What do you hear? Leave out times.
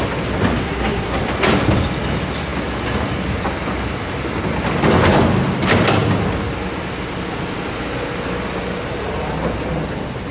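Kobelco hydraulic excavator engine running steadily, with several short bursts of scraping and clattering as its bucket digs into rock and sand.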